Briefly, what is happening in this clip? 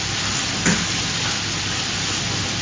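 Strips of beef and minced garlic sizzling steadily in a hot pan while being stirred with a wooden spatula, with a few sharp knocks of the spatula against the pan.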